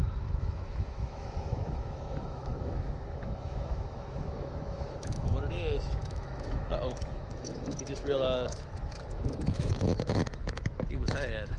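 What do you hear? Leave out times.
Wind buffeting the microphone: a loud low rumble that swells and eases throughout.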